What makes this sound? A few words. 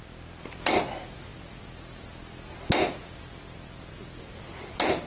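center punch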